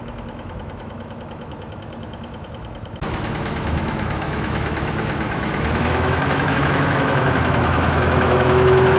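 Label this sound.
machine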